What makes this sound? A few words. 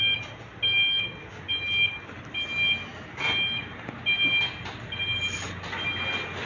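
reversing alarm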